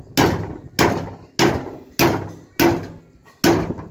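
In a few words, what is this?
hammer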